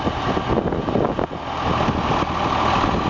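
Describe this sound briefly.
1998 Freightliner Century truck tractor's diesel engine running steadily as the truck is driven slowly, with wind buffeting the microphone.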